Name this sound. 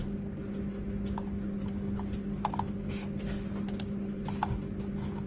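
hum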